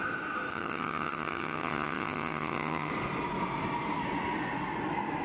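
Warsaw Metro train pulling into an underground station. Its electric drive whines in several tones that fall steadily in pitch as it slows, over the steady loud noise of the train running along the platform.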